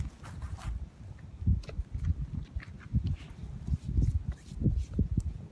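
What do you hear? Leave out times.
Twig bundle fire burning freshly fed with thicker sticks: irregular crackles and pops throughout, over a low steady rumble.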